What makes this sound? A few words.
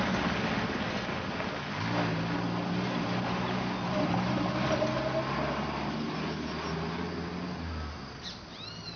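engine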